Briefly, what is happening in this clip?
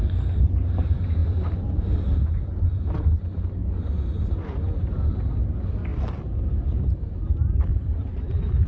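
Strong wind buffeting the phone's microphone, a loud, steady low rumble, with faint voices of people in the background.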